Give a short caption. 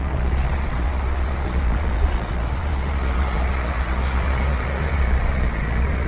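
Running noise of a sightseeing bus with the street traffic around it, heard from the open upper deck.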